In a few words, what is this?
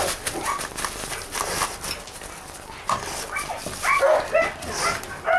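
dog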